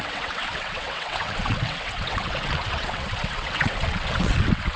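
Wind buffeting the microphone in uneven gusts, over the steady rush of a small creek.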